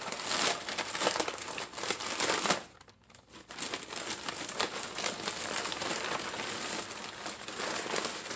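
Plastic poly mailer bag crinkling and rustling as hands pull it open and rummage inside, with a brief pause about three seconds in.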